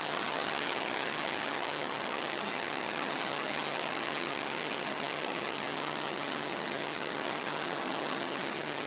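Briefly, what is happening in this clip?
Ocean surf washing and sloshing around pier pilings close by, with wind on the microphone.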